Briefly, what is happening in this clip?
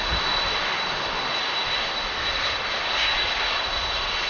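Airbus A320 jet engines at takeoff thrust: a steady, loud roar with a thin high whine running through it, as the airliner rolls down the runway, lifts off and climbs away.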